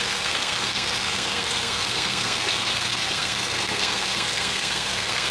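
Chunks of stew beef searing in bacon grease in a hot pan: a steady sizzle with a few small pops.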